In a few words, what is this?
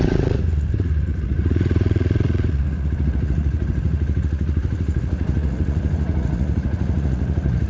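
motorcycle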